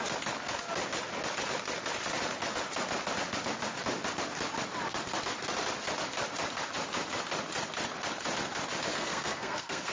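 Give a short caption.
A batteria alla bolognese firework display: firecrackers bang in a rapid, unbroken rattle.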